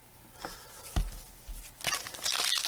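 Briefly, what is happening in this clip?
Shiny trading-card pack wrappers being torn open and crinkled by hand.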